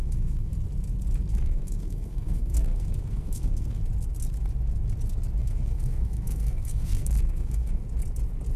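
Car on the move, heard from inside the cabin: a loud, steady low rumble of road and engine noise, with scattered small clicks and rattles.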